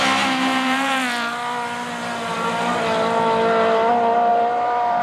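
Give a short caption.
Rally car engine at full throttle on a gravel-and-snow special stage.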